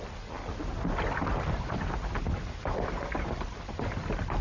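Horses' hooves thudding irregularly on dirt as riders move off, over a steady low rumble and hiss from the old film soundtrack.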